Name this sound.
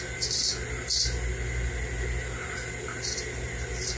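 straight razor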